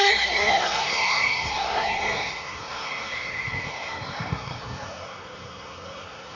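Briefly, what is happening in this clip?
An ultra-micro RC plane's small electric motor and propeller whining at full throttle.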